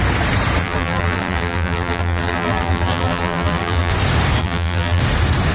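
Steady rush of a high, muddy creek flowing fast: a full, even hiss with a strong low rumble underneath.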